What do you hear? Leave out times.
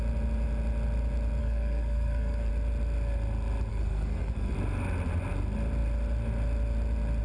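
Alfa Romeo Autodelta 2.5 V6 (Montreal-derived) of a vintage three-point racing hydroplane running at racing speed, loud, with a heavy low rumble of wind and water.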